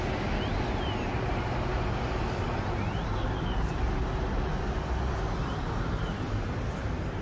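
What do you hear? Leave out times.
Wind buffeting the phone's microphone: a loud, rumbling rush that comes and goes in gusts.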